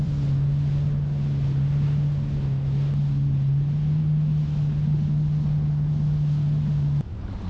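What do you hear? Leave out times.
Yamaha FX HO WaveRunner's four-stroke engine running at a steady cruising throttle under way, with water and wind rushing past.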